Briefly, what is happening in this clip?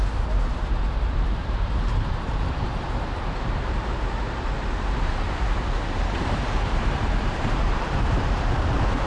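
Wind rumbling on a bicycle-mounted action camera's microphone, with the steady wet hiss of tyres rolling over rain-soaked brick paving.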